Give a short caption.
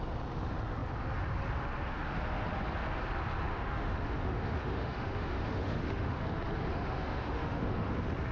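Wind rushing over the microphone while riding a Wolf King GT Pro dual-motor electric scooter, with a faint motor whine drifting up and down in pitch underneath.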